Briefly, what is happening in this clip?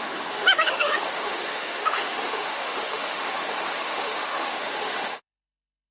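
Small rocky waterfall cascading into a pool, a steady rushing of water.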